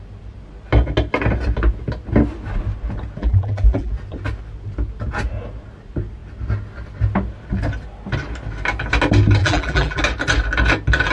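Needle-nose pliers scraping, clicking and knocking against a metal strip and the steel base plate of bathroom scales as the strip is worked loose. The sounds start about half a second in, come irregularly, and are busiest and loudest near the end.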